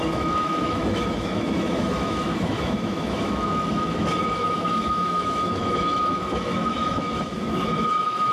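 Manx Electric Railway heritage electric tramcar running along the track: a loud steady rumble with a steady high whine over it and faint clicks of the wheels over the rail joints.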